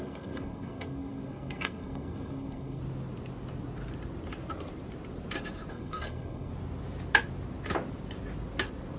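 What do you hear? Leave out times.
Small, sharp metal clicks and taps, scattered irregularly, as hands work a wire clip against the sheet-metal end bracket of a Ricoh IM C copier fuser unit.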